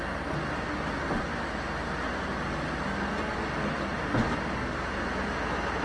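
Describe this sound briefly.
Caterpillar wheel loader's diesel engine running steadily under load while pushing maize silage.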